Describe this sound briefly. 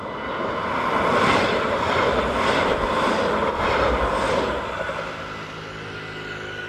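A tram passes close through a level crossing.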